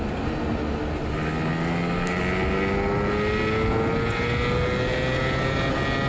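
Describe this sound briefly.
Yamaha MT-15's single-cylinder engine pulling hard, heard from the rider's seat.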